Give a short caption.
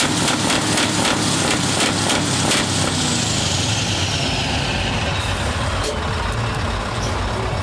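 Tuned heavy truck's diesel engine revved through loud exhaust pipes.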